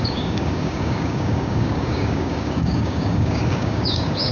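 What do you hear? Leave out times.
Beer poured from a can into a glass, a low steady rush.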